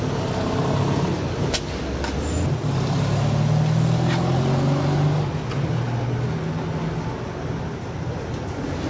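A motor vehicle engine running nearby: a steady low hum that swells and eases, with a few sharp clicks in the first half.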